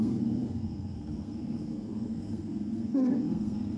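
A steady low hum, with a short voice sound about three seconds in.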